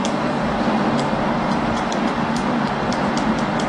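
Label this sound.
phone typing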